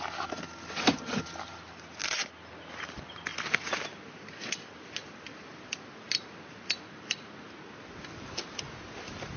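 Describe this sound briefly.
Scattered sharp clicks and light clinks of camping gear being handled.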